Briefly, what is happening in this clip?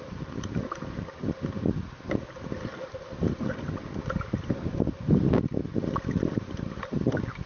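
Muffled underwater noise picked up by a submerged camera: uneven low water rushing and sloshing, with a faint steady hum underneath and a few sharp knocks.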